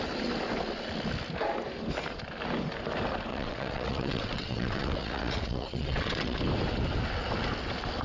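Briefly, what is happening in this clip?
Mountain bike descending a dirt singletrail: wind buffeting the microphone over the rumble of tyres on dirt, with scattered knocks and rattles from the bike over bumps.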